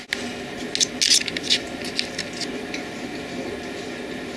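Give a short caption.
A Bengal cat's paws and claws scuffing the carpeted perch of a cat tree.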